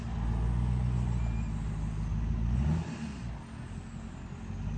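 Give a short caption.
Lifted Ford F450 diesel pickup on 53-inch tires driving through mud and water.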